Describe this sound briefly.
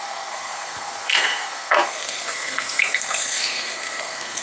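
Knife sawing through a lemon on a wooden cutting board.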